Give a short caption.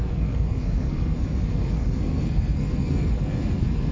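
Jet airliner cabin noise heard at a window seat over the wing: a steady, loud blend of engine and airflow noise, heaviest at the low end.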